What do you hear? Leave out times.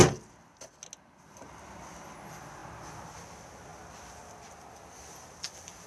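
Winding handle of a caravan's Omni-Vent roof fan being turned to wind the roof vent shut.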